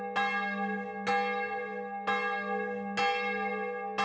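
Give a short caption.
Bronze church bell, cast in 1658 and sounding G-sharp, swinging and ringing.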